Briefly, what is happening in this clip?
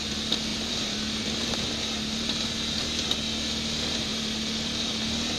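ATV engine running steadily on a trail ride.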